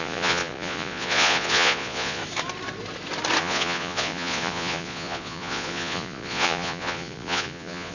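Fabric of a camping sleeping mat and its stuff sack rustling and crinkling as the mat is pulled out of the bag and spread out, in irregular bursts.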